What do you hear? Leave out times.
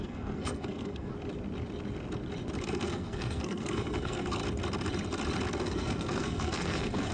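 Electric mobility scooter driving along rough asphalt: a steady motor whine over the rumble of the tyres, with scattered rattles and clicks from the scooter.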